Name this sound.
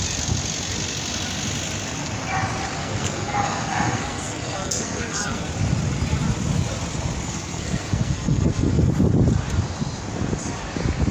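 street ambience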